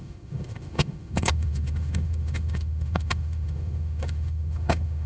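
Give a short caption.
Metal hand tools clinking and clattering in irregular sharp knocks: a wrench and socket ratchet working the nuts as studs are unscrewed from a cylinder head, and loose steel studs and nuts being set down.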